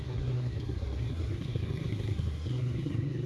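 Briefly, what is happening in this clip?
Street traffic noise: cars driving past with a steady low rumble.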